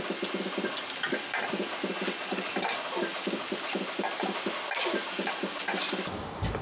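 Click-type torque wrench ratcheting on a cylinder-head bolt: a fast run of small ratchet clicks with about four sharper, louder clicks of metal, the loudest about one and a half seconds in. The head bolts are being re-torqued to 80.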